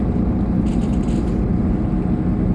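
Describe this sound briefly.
Solaris Urbino 18 III articulated bus's engine idling steadily, heard from inside the passenger compartment.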